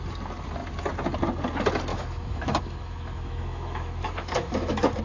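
JCB 3DX backhoe loader's four-cylinder diesel engine running steadily under digging load, with clattering of soil and stones in the bucket about one and a half seconds in and again near the end as the bucket digs and dumps earth.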